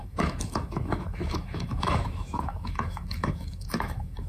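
English bulldog gnawing on a large deer antler chew: irregular clicks and crunches of teeth on antler, two or three a second, the loudest about two seconds in.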